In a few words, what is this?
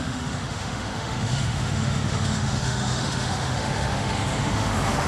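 car engine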